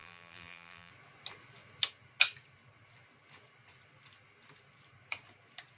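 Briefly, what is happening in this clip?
A metal spoon mashing raw tofu in a ceramic bowl, with irregular sharp clinks and taps of the spoon against the bowl.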